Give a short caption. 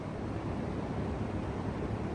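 Steady rumbling background noise with a faint low hum and no distinct events: the room tone of a large hall, picked up on a phone microphone.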